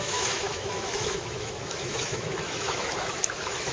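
Steady wind buffeting the microphone, mixed with light lapping of shallow water, and one short sharp click about three and a half seconds in.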